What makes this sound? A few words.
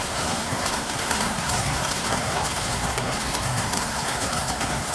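rain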